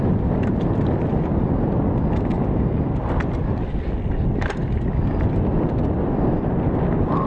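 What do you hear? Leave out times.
Santa Cruz V10 downhill mountain bike descending a dirt trail covered in dry leaves: a continuous heavy rumble of tyres on the ground, broken by frequent sharp clicks and knocks as the bike hits bumps.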